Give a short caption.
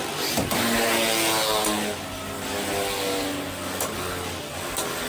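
Two Beyblade X spinning tops launched into a large plastic stadium, whirring as they spin, with several sharp clicks as they strike each other.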